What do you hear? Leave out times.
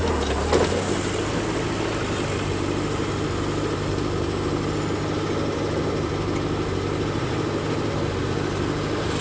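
Off-road vehicle engines running with a steady drone.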